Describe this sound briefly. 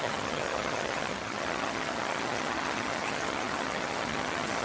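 Steady, even rushing outdoor noise with no clear rhythm.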